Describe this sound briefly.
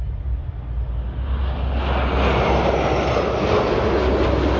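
Jet engine noise from a six-ship formation of US Air Force Thunderbirds F-16 fighters flying past.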